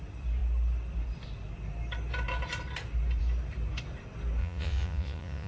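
Metal parts and tools clinking and tapping, with a cluster of sharp clinks that ring briefly a little over one and a half seconds in and a few more about four and a half seconds in, over a heavy, uneven low rumble.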